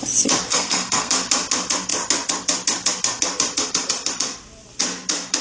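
Plastic bean masher clacking against an aluminium pot while mashing frying refried beans. It goes at a quick steady rhythm of about five strokes a second, with a short pause about four seconds in.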